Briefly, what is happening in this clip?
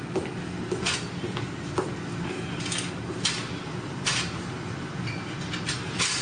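Metal hand truck rattling and clattering as it is moved, with irregular clicks and knocks over a steady low hum.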